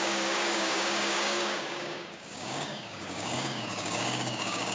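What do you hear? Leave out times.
Supercharged engines of super modified two-wheel-drive pulling trucks.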